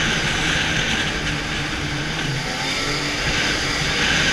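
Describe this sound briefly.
Arctic Cat snowmobile engine running at trail speed, its pitch rising and falling with the throttle over a steady hiss.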